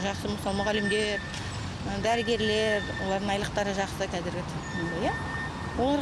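A woman talking, with a faint steady high tone in the background.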